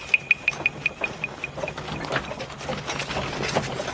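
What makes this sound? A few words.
marching troops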